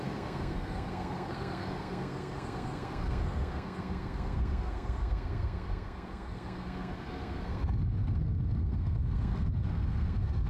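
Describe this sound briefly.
LNER Azuma bi-mode train approaching on diesel power, its engine hum rising as it nears.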